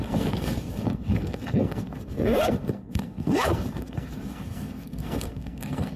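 A zipper pulled in three quick strokes, each a short rising zip, the middle one the loudest. Rustling and small clicks from handling come in between.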